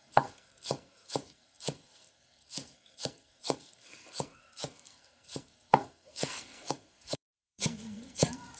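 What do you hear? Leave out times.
A cleaver chopping green onions on a thick wooden chopping block.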